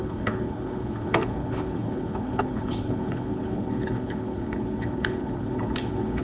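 A few light clicks and taps of a plastic compute stick and its USB Type-C cable being handled and plugged in on a wooden tabletop. The loudest click comes about a second in. A steady hum runs underneath.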